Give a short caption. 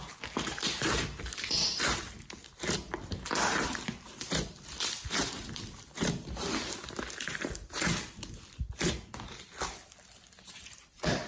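Hands kneading, folding and squeezing a large lump of slime mixed with clay, giving irregular squishing, crackling and popping sounds with a couple of short quiet pauses.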